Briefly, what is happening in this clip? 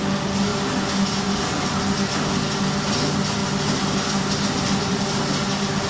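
Corrugated paperboard production line machinery running: a steady low hum over a constant mechanical hiss.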